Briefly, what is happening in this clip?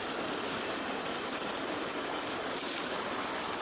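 Steady rush of water flowing through a bamboo fence weir, with a few faint clicks.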